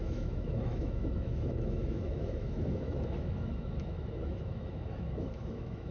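A train running, a steady low rumble with a few faint clicks.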